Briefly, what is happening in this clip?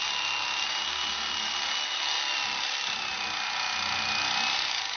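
Electric fillet knife running steadily as it cuts a fillet from a sucker, a continuous buzz with a high motor whine that wavers slightly in pitch.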